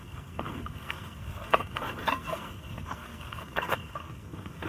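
Rustling and irregular crackles of dry grass, straw and leaves as a small groundcherry plant is pulled up by hand, with a sharp crackle about one and a half seconds in and the loudest one near the end.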